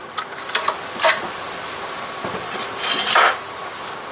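Knife trimming the excess off a wood veneer patch at a table edge, cutting against a wooden backer block: a few light clicks and taps, then one short scraping cut a little after three seconds in, the loudest sound.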